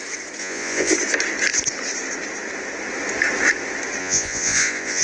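Handling noise: scattered clicks and scrapes over a steady rustling hiss as objects are moved about by hand.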